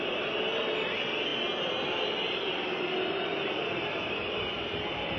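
Steady crowd noise from a large football stadium: a continuous even roar from thousands of fans, with no single event standing out.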